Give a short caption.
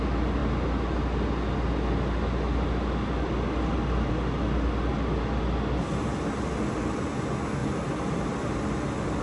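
Taiwan Railways EMU500 electric multiple unit standing at the platform with its onboard equipment running in a steady hum.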